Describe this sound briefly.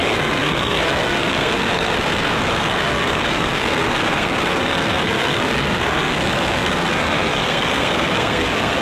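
Loud, steady rush of airflow and electric motor noise from a camera riding on a Radjet 800 RC plane in flight, with its pusher propeller running on a 4S battery; the sound overloads the small microphone without a break.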